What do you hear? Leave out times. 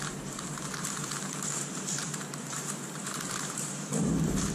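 Megaminx being turned rapidly by hand: a quick run of plastic clicks as the faces snap round.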